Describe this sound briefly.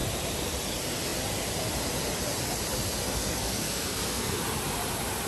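Steady, loud rushing noise, with a few brief low thumps.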